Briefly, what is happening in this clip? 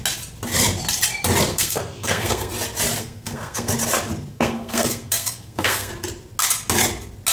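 Steel spatulas chopping and scraping frozen Sprite on a steel ice-cream cold plate.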